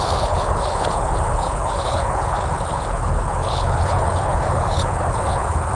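Outdoor backyard ambience: a steady low rumble and hiss, a thin continuous high-pitched insect-like trill, and a few faint short chirps scattered through.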